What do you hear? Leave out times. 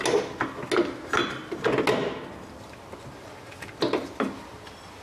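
Metal clanks and clicks of a car's propeller shaft and its flange bolts being handled and fitted by hand.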